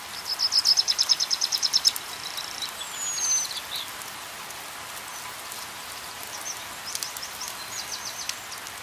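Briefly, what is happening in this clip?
Steady hiss of rain, with faint scattered drip ticks.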